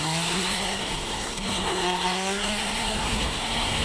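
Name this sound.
brush cutter engine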